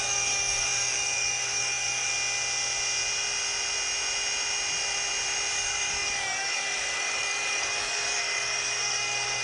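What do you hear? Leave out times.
Handheld electric rotary polisher with a foam pad, running steadily against window glass as it polishes off stains.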